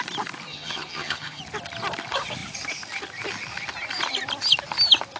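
A flock of young chickens clucking while they peck at feed from plastic plates, with many sharp pecking clicks. Near the end come a few loud, high, gliding calls.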